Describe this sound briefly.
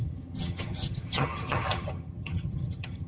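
Kitchen knife cutting food.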